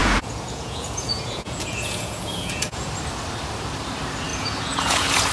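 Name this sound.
wind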